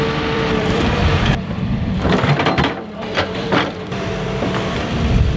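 Cat tracked excavator's diesel engine running steadily under load as its bucket digs and dumps wet soil, with a held whine in the first second and a half and a few sharp knocks about halfway through.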